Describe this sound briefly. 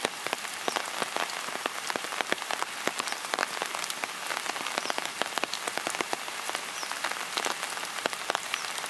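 Steady rain falling, a dense patter of drops striking nearby surfaces.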